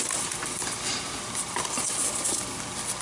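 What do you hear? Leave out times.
Leather lace on a lacing needle being worked and pulled through the fingertip lace holes of a Mizuno leather baseball glove: a string of soft, irregular scratchy rubs and small ticks.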